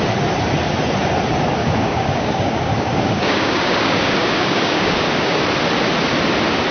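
Steady rushing of a large waterfall, a dense even wash of water noise that starts and stops abruptly, with a cut to another take about three seconds in.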